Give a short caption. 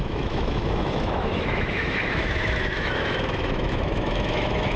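Go-kart engine heard from an onboard camera at racing speed, its pitch rising and falling with the throttle, under heavy wind noise on the microphone.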